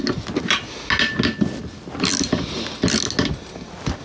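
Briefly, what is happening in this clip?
Socket ratchet tightening the nuts that hold a diesel heater's mounting plate on its studs.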